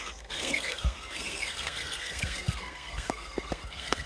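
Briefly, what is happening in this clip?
High-pitched whine of a 1/10-scale electric RC trail truck's motor and gears, wavering up and down in pitch as the throttle is worked.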